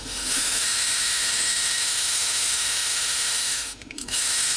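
Cordless drill boring an 8 mm hole through a flat aluminium window tie-rod. The motor winds up within the first second and runs with a steady whine, stops briefly about four seconds in, then starts again.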